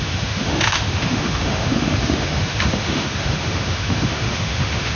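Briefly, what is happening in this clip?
Handling of a hardcover picture book as its pages are turned.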